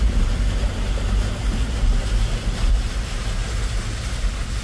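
Strong wind buffeting the phone's microphone: a loud, uneven low rumble that swells and dips in gusts, with a steady hiss over it.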